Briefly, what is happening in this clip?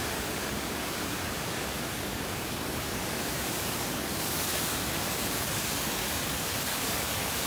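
Flood-swollen Ottawa River rushing through the rapids at Chaudière Falls: a loud, steady rush of churning water that swells slightly now and then, the water running high from heavy rains.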